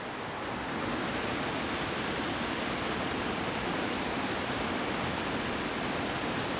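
A small waterfall and the rapids below it rush steadily, a little louder from about half a second in.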